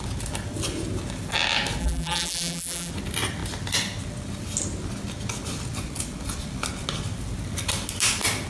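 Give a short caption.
Foam-board puzzle pieces handled and slotted together on a tabletop: scattered sharp clicks and short scrapes at irregular intervals, mostly in the first two-thirds, over a quiet room.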